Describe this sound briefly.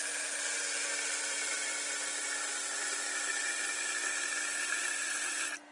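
Tap water running into a stainless steel pot, a steady splashing hiss with a ringing tone that slowly falls in pitch as the pot fills.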